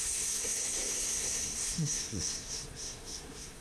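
A faint high-pitched hiss that fades away, breaking into quick pulses about three or four a second in its second half.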